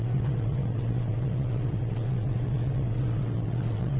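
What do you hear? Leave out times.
A steady low hum that holds the same pitch throughout, over faint room noise.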